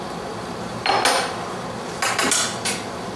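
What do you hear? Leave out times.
China teacups, saucers and teapot clinking and clattering as tea is served, in four short clusters of sharp clinks.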